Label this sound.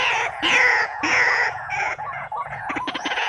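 waterhen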